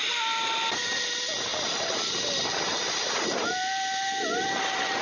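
Zipline ride: the trolley's pulleys running fast along the steel cable with the rush of wind, a steady loud hiss with a faint whistling tone that comes and goes.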